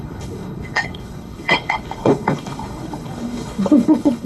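Glass cola bottle and drinking glasses clinking together: a handful of sharp clinks in the middle. Near the end, cola glugs out of the bottle's neck as it is poured into a glass.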